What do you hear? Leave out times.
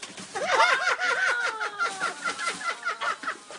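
Plastic bin liner rustling and crackling as a pet climbs down into a kitchen trash bin.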